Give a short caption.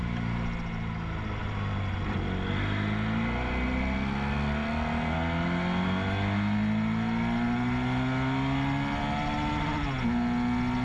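Motorcycle engine recorded on board at track pace, its revs climbing and falling several times as the rider accelerates along the straights and slows for the corners.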